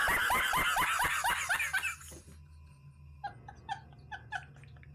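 Loud laughter: a quick run of 'ha-ha' syllables falling in pitch for about two seconds, then after a short pause softer, quick, chirpy giggles.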